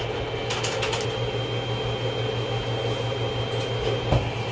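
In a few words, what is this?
3D printer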